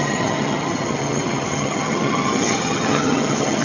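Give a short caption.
Southeastern Class 395 Javelin electric multiple unit moving off and accelerating, with a whine that rises slowly in pitch over steady wheel-on-rail noise.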